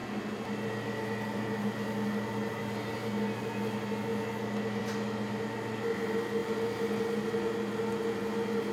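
Steady hum of running kitchen machinery, a motor or fan holding a few constant tones.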